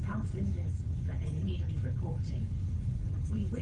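Steady low rumble of an Intercity UIC-Z passenger coach running on the rails, with people's voices talking over it.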